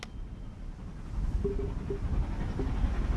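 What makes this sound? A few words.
steam locomotive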